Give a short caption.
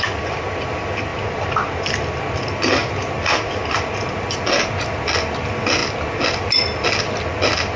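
Wooden chopsticks clicking and tapping against plastic food containers and dishes as food is mixed and picked up, with soft chewing between.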